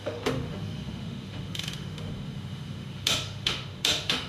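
Click-type torque wrench ratcheting and clicking as it tightens a motorcycle's front brake caliper mounting screw toward a 28–38 ft-lb spec. There are a few scattered clicks, then four quick clicks in a row near the end.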